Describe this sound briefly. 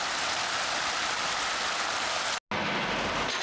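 Water rushing over a small river weir, a steady even noise.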